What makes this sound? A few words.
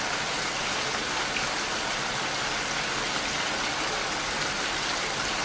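rain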